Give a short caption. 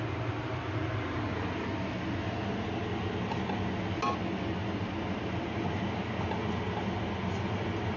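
Food sizzling in a frying pan as a silicone spatula stirs it, over a steady hum.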